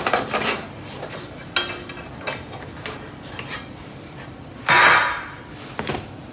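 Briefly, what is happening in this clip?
Metal loaf tin and wire cooling rack clattering as a baked cake is turned out of the tin.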